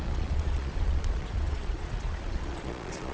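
Small campfire burning, with a few sharp crackles scattered over a steady low rumble.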